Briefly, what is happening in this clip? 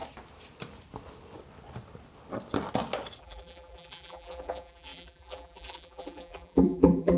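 Hand work at a square opening cut through a wooden cabin wall: scraping and rubbing at the insulation lining the hole, with knocks against the wood.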